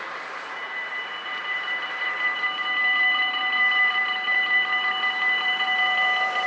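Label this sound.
level crossing bell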